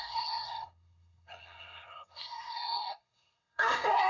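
Three drawn-out meows: a long steady one, a shorter one that falls in pitch, then another long steady one.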